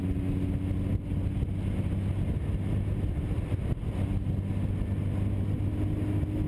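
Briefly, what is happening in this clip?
1959 Lotus Seven's engine driving on the road.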